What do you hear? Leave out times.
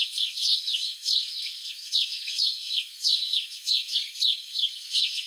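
Small birds chirping and twittering.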